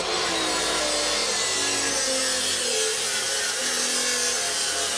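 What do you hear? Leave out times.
Angle grinder with a cutoff wheel cutting through a steel exhaust pipe.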